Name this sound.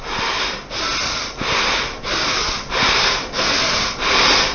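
breathing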